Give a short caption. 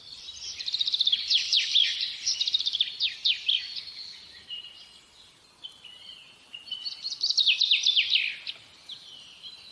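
A songbird singing.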